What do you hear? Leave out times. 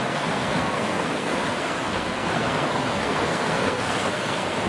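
Ocean surf: waves breaking and washing in a continuous rushing hiss that swells and eases slowly.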